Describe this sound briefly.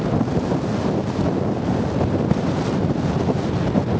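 Steady road noise from a moving car, with wind buffeting the microphone over the engine and tyre noise.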